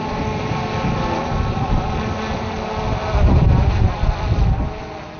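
Erupting volcanic vent heard close up: a lava fountain rumbling and spattering, with wind buffeting the microphone. A louder surge of deep rumble comes about three and a half seconds in, and the sound fades away near the end.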